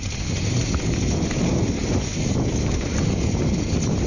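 Wind rushing over an action camera's microphone as a mountain bike rolls fast down a dirt trail, mixed with the tyres on dirt and gravel and small rattles from the bike.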